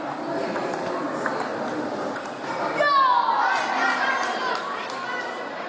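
Indistinct chatter echoing in a large sports hall, with a few light ping-pong ball clicks. About two and a half seconds in comes a loud voice call that falls in pitch over about a second.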